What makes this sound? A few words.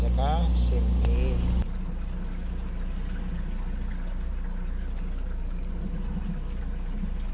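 voices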